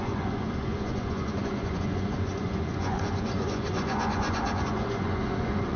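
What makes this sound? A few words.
pen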